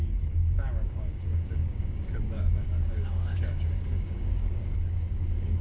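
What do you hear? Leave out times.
Steady low rumble inside a moving car's cabin, from the engine and road.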